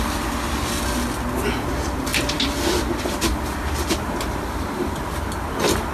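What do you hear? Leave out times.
Steady low wind rumble on the microphone.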